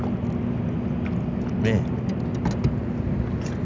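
Small splashes in shallow water as a released trout slips from a hand, over a steady low hum.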